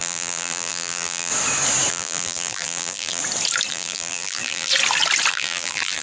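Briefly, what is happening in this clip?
Hands splashing and rinsing raw prawns in a pot of water.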